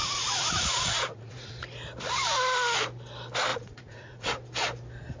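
A person blowing hard onto wet watercolour paint to push it across the paper: two long breaths, the second with a faint whistle, then several short puffs.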